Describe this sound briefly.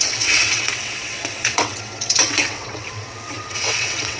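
A metal spoon stirring diced carrots with a little water in a stainless steel pan, giving scattered faint scrapes and clinks against the pan.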